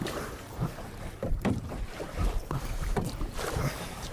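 Canoe paddling at race pace: paddle blades splashing and dipping in the water, with irregular knocks and one sharp knock about one and a half seconds in.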